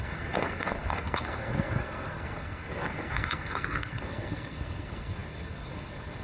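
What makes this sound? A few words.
footsteps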